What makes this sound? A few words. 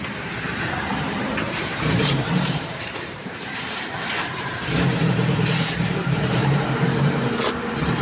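vehicle engine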